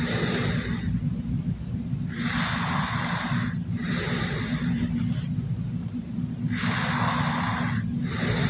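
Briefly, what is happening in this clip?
Slow, noisy breathing.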